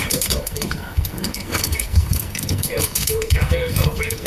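Lego Technic plastic parts clicking and tapping as they are handled and fitted, a run of light, irregular clicks.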